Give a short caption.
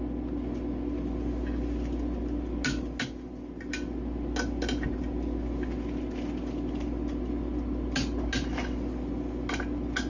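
Metal clutch parts of a VW Beetle engine being handled by hand.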